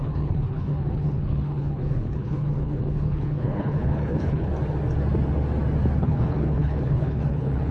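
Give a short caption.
Diesel engine of a loader-type earthmover running steadily, heard from inside its cab as it drives along, with a deep, even drone.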